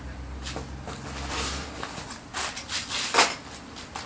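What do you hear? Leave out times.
Plastic-wrapped bundles of disposable face masks rustling and crinkling as they are lifted out of a cardboard box.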